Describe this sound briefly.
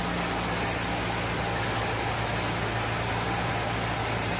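Coin-operated rice polishing machine running: a steady motor hum and whirr.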